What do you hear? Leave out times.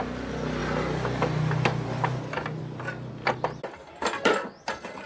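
Hand tools and metal motorbike parts clinking and knocking, many sharp taps, as the bike is worked on and taken apart.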